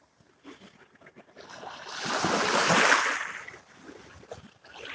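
A wave washing in over the shallows at the water's edge: a rush of surf that swells about halfway through and drains away, with a shorter wash near the end.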